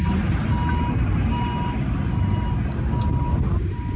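Vehicle reversing alarm beeping about five times, at one steady pitch and a little under a second apart, over a low rumble.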